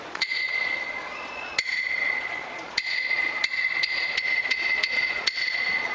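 Wooden clappers (hyoshigi) struck in a series of sharp, ringing clacks. The strikes come over a second apart at first and then faster and faster toward the end, the usual lead-in before a sumo jinku is sung.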